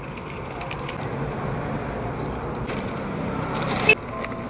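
Dry twigs and newspaper being handled and laid into a small metal bucket stove to start a wood fire: rustling with scattered small snaps and clicks, a sharper click about four seconds in, over a steady background hiss.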